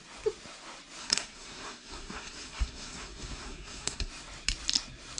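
Low rustling and handling noise with a few sharp clicks and taps: one about a second in, then several close together in the second half.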